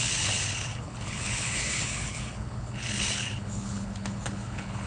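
Small electric gear motors of a remote-control car's grabber arm whining in short bursts, the middle burst rising and falling in pitch. A few light clicks follow near the end.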